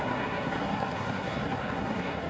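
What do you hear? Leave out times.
Kubota ZT120 walk-behind tractor's single-cylinder diesel engine running steadily under load while plowing a flooded paddy, slowly getting quieter as the tractor moves away.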